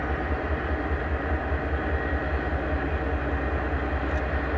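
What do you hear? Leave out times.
Canadian Pacific diesel freight locomotive hauling a coal train, its engine running with a steady deep drone.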